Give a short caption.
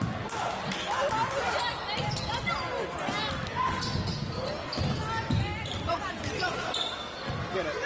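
Basketball bouncing on a hardwood gym floor as players dribble up the court, a string of short thuds, with indistinct shouts from players and spectators in the echoing gym.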